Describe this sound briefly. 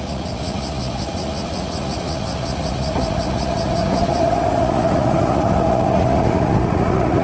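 JR 213 series electric train pulling out and accelerating past.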